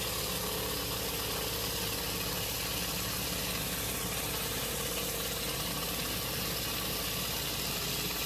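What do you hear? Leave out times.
Pressure washer running steadily while a rotary surface cleaner sprays across concrete: a constant engine-like drone under the hiss of the water jets.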